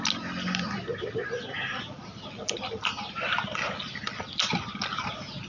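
Scattered sharp clicks and taps of eating utensils against tableware during a meal, the loudest about four and a half seconds in, with faint chewing between them.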